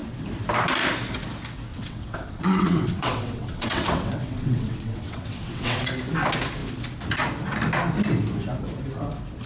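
Metal bonsai tools handled on a table: a series of sharp, irregular clicks and clinks as they are picked up and set down.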